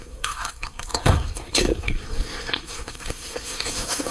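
Close-miked wet chewing and mouth sounds of a mouthful of carrot halwa (gajar halwa), with a steel spoon set down into a steel bowl and a thump about a second in.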